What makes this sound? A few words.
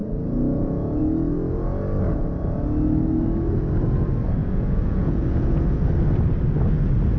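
car engine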